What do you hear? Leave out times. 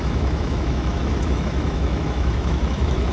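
Steady New York street traffic with a deep rumble of heavy vehicles such as trucks and buses running.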